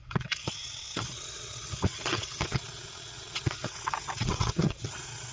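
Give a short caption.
Scattered small clicks and taps of hand tools and small parts being handled on an opened radio transmitter during switch soldering work, over a faint steady high whine.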